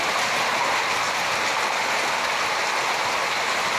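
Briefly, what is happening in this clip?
Heavy hailstorm: hailstones pelting the ground and surfaces below in a dense, steady, unbroken clatter.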